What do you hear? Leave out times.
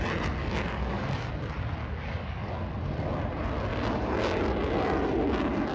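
F-16 fighter jet's engine during a flypast.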